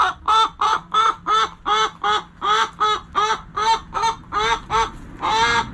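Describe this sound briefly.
A chicken cackling: a long run of short, pitched squawks, a few slow ones first.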